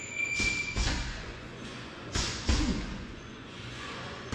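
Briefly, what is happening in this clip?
Gloved punches and kicks landing on a hanging heavy bag.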